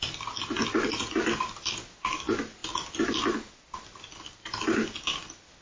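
Typing on a computer keyboard: irregular runs of quick key clicks with short pauses, thinning out near the end.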